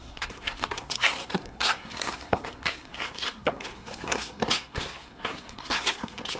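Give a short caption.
A long tennis rally on an asphalt court: repeated sharp pops of racket strings hitting the ball and the ball bouncing, with sneakers stepping and scuffing on the pavement.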